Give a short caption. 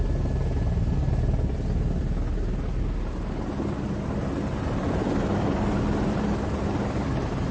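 Police helicopter running overhead, its rotor beating steadily.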